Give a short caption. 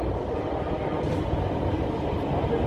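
Electric metro train of Lahore's Orange Line pulling in along the platform: a steady rolling noise of wheels on rail, with a faint high whine above it.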